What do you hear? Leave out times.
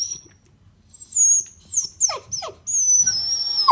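Shar-Pei puppy whining and yelping: high, sliding cries, most falling in pitch, in runs of several calls with short pauses between them.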